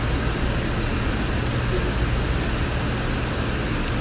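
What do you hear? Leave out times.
Steady hiss with a faint low hum and no speech: the background noise of an open microphone on a recorded online call.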